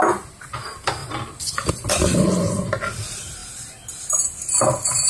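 Wooden spatula knocking and scraping on a frying pan as dry roasted vermicelli and cashews are tipped and pushed out into a glass bowl: scattered knocks, a short rustle of pouring about halfway through, and several knocks near the end.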